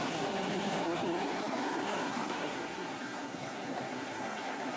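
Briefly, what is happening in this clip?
Small waves washing onto a sandy beach.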